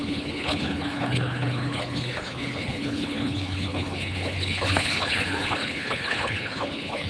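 Chickens clucking now and then, with small dry clicks and rustles of garlic being peeled by hand, over a low steady hum.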